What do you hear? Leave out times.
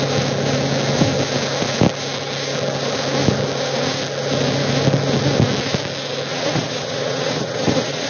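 MIG welding with a Miller Multimatic 220 AC/DC running .035 ER70S-6 solid wire: the arc keeps up a steady noise as a bead is laid on steel, with a steady low hum beneath.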